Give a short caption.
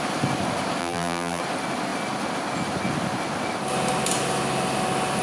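Steady engine noise, typical of a fire brigade turntable ladder truck running to power its ladder, with a few faint knocks.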